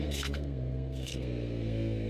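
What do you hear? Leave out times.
Snowmobile engine running under way.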